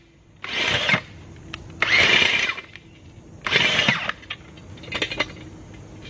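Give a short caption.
Makita cordless earth auger's electric motor driving the spiral bit into grassy ground, run in short bursts on the trigger.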